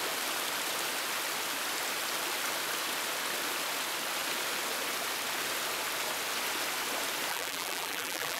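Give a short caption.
Forest stream rushing steadily over rocks in small rapids.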